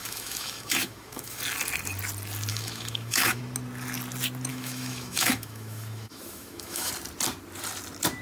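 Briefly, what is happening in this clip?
Clear slime loaded with confetti sequins and glitter being squished and kneaded by hand, with soft crinkling and scattered sharp sticky clicks and pops.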